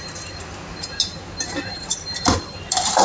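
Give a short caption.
Kitchen handling sounds: a steel knife knocking and scraping against a steel mixer-grinder jar, with scattered sharp clinks. A couple of brief scraping clatters.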